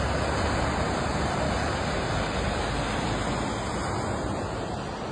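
Swollen snowmelt river in flood, its fast brown water rushing in a steady wash of noise.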